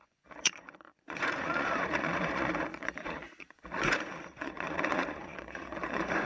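Three sharp cracks of paintball fire, the loudest at the start, about half a second in and midway, over rough rustling and scraping handling noise from the marker-mounted camera against an inflatable bunker.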